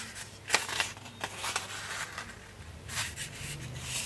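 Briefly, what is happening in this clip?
Scissors cutting through a folded sheet of A4 colored paper, a run of irregular snips and paper rustles, over a steady low hum.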